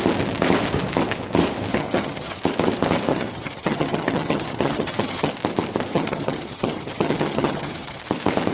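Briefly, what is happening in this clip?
Aerial fireworks firing in quick succession.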